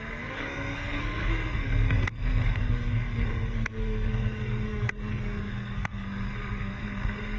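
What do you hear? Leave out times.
Snowmobile engine running under way, heard from the rider's seat, its pitch rising and falling smoothly as the throttle changes. A dozen or so sharp clicks or knocks come at irregular intervals.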